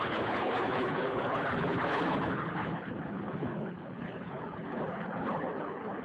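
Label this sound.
jet aircraft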